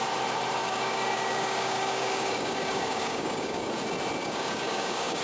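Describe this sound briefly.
International 1480 axial-flow combine harvesting soybeans: its diesel engine and threshing machinery running steadily, a hum with several whining tones. It grows louder as the combine draws nearer.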